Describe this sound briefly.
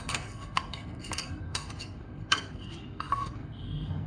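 Steel spoon clinking and scraping against steel dishes as melted ghee is spooned out of a small steel bowl, a string of light irregular clinks.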